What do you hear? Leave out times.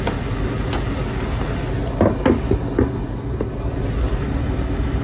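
Napa cabbage and satsuma-age steam-frying in a frying pan with a steady, faint sizzle.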